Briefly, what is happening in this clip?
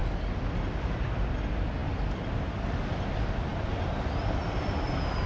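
Steady rumble of street traffic and a tram's running gear.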